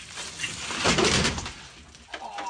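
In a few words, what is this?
bike crash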